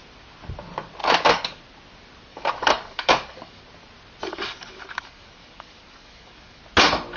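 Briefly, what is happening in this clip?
Nerf Longshot dart blaster being handled and cocked: a series of short, sharp plastic clacks and clicks, spaced irregularly.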